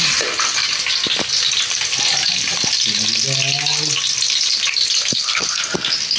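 Garlic cloves sizzling in hot oil in an aluminium wok, with a metal ladle clinking and scraping against the pan now and then as it stirs.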